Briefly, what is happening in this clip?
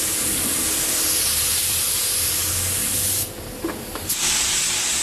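Gravity-feed compressed-air paint spray gun hissing steadily as it lays blue base coat onto a truck hood.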